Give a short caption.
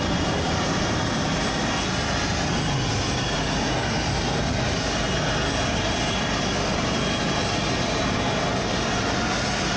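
Trauma helicopter running on the ground with its turbine engine and rotor turning: a loud, steady rush with a faint high whine, holding even throughout.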